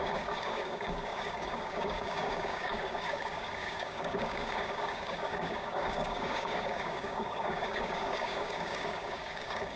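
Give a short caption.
Water splashing and rushing against the hulls of a kayak catamaran under sail.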